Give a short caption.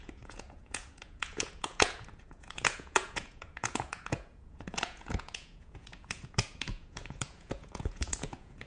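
Foil-lined plastic wrapper of a Magnum ice cream bar being crinkled and folded in the fingers: dense, irregular crackling, with a couple of short pauses.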